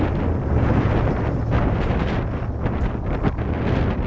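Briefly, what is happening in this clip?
Semi trucks passing close by one after another, their diesel engines running with tyre and road noise.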